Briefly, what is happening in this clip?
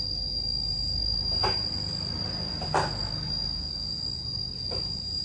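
Insects droning in one steady high tone, with four short sharp knocks over it.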